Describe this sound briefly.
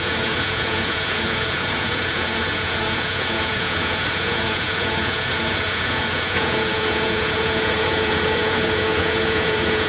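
Metal lathe running steadily while single-point threading a shaft with a carbide threading insert.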